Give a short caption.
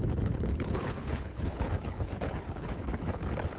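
Wind buffeting the microphone of a camera filming from a moving motorcycle: a loud, steady rough rush heaviest in the low end.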